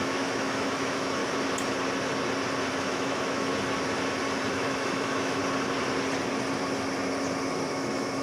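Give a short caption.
Metal lathe running steadily while taking a light spring cut on a jack screw: a constant motor and gear hum with one steady tone.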